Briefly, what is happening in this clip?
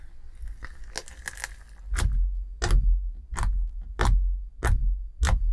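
Homemade no-glue, no-borax slime being worked by hand: it crackles as it is spread out.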